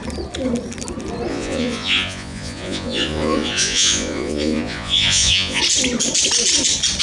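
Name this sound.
budgerigar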